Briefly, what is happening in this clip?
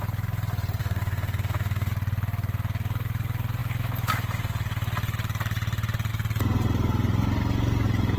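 Four-wheeler ATV engine running steadily at low speed while towing a loaded steel utility cart over rough ground, with a few light knocks.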